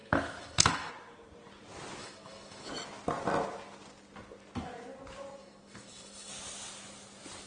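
Kitchen clatter of pots, dishes and utensils being handled at a counter and sink: two sharp knocks about half a second apart near the start, a burst of clattering a few seconds in, another knock, and a soft hiss in the second half.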